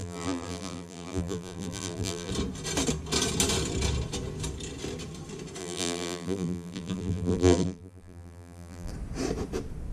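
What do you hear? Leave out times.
Nichrome wire being pulled and threaded through the holes of an icemaker's metal ice cube grid, rubbing and scraping against the metal with small clicks and clinks of the grid frame as it is handled.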